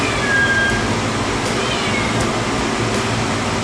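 Domestic cat meowing twice, each call falling in pitch, about half a second in and again about two seconds in, over a steady low hum.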